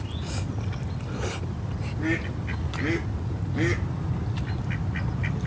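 Ducks quacking close by: three separate quacks, then a quick run of short quacks, about five a second, near the end.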